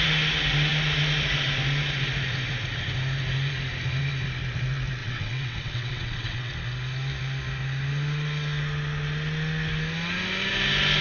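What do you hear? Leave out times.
Snowmobile engine running under way with no talk.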